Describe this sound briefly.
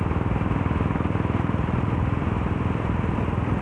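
Royal Enfield single-cylinder motorcycle engine running steadily under way at cruising speed, heard from the rider's seat. A low, rapid exhaust beat with road and wind noise mixed in, unchanging throughout.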